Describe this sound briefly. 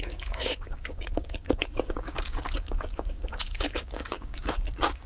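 Eating sounds: wet chewing and crunching, with the crackle of shrimp shells being pulled apart by gloved hands and the rustle of plastic gloves. Dense, irregular clicks run throughout.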